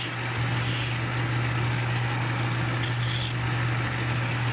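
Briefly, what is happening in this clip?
Metal lathe running with a steady motor hum while the tool takes a turning cut on a cast cylinder head.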